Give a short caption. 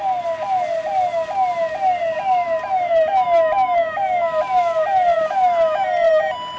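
Ambulance siren.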